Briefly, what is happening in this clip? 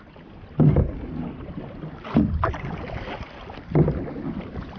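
Kayak paddle strokes.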